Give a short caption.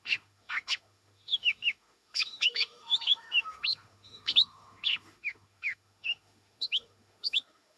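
Caged lesser green leafbird (cucak ijo mini) singing a fast, unbroken stream of short, high chirps and quick whistled notes.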